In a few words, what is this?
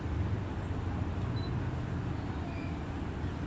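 background hum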